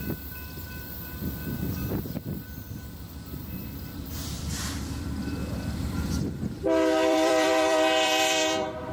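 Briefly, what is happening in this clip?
A BNSF GE Dash 9-44CW diesel locomotive leads a short geometry train past. Its rumble builds as it approaches.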